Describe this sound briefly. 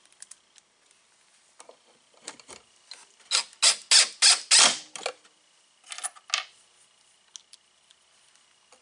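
Plywood speaker-cabinet panels being handled and fitted together: scattered knocks and scraping of wood on wood.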